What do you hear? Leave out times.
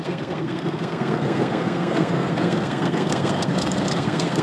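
Automatic tunnel car wash heard from inside the car: cloth brushes and water spray working over the body and windshield in a continuous noisy wash of sound.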